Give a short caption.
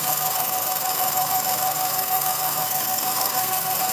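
Film projector running: an even mechanical whir with a constant high whine over it.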